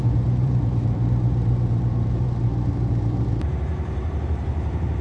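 Truck engine and road noise heard inside the cab while cruising: a steady low drone that changes abruptly a little past halfway to a rougher, lower rumble.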